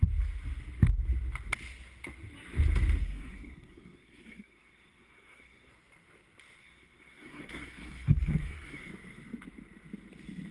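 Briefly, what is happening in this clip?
Ice hockey play close to the goal: skate blades scraping and carving the ice, a few sharp clacks of stick and puck, and several dull low thumps, the loudest sounds, close to the net.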